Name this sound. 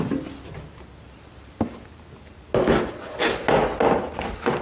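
hand tools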